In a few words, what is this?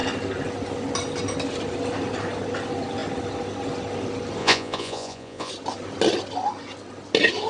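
ladle and wok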